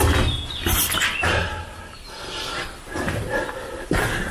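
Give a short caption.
Irregular footsteps and scuffs on a gritty concrete floor strewn with debris, with handling knocks on the handheld camera.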